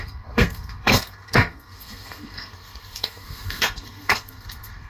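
Sharp knocks from a hand tool striking at a cinder-block wall: four evenly spaced blows about half a second apart, a pause, then two more about four seconds in.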